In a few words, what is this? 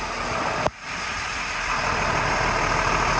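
truck engine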